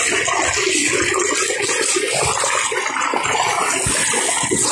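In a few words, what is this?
water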